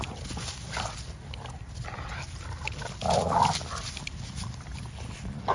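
Two American Bully dogs playing tug-of-war over a rope toy: dog vocal noises mixed with scuffling, the loudest about three and a half seconds in and a shorter one just after six.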